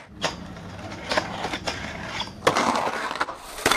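Skateboard rolling, broken by about five sharp clacks of the board, the loudest about two and a half seconds in.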